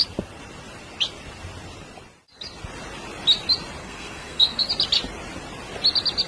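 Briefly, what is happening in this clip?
Baby chicks peeping: quick runs of short, high cheeps with brief pauses between them.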